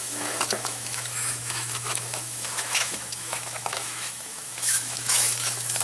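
Handling noise: scattered clicks, taps and short rustles as a handheld camcorder is moved about during a search, over a steady low hum.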